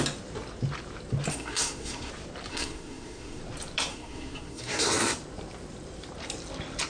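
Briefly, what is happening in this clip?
Close-miked eating of cold buckwheat noodles (naengmyeon).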